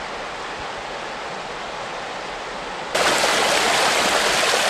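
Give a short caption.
River rapids rushing steadily.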